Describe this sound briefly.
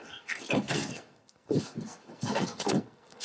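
A series of about five knocks, scrapes and rattles as a snowmobile is handled on its wooden shipping crate.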